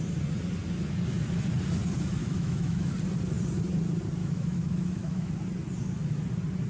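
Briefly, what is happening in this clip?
Steady low rumble of distant road traffic. A few faint, short, high chirps come through over it.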